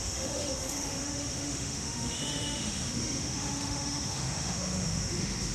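Insects chirring steadily in a high, unbroken drone, with a few faint short chirps a little past the middle.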